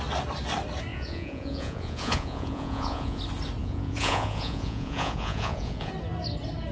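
Long-handled hoe striking and scraping wet mud in a water-filled excavation pit: about six separate knocks and splashes, the loudest near the middle, over a low steady hum.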